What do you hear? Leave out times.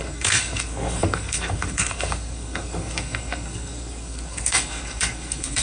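Kitchen shears snipping and cracking through a lobster's tail shell: irregular sharp clicks and crunches, with a few louder cracks spread through.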